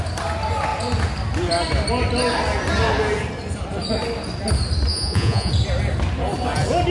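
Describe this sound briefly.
A basketball dribbled on a hardwood gym floor, a run of repeated bounces echoing in the hall.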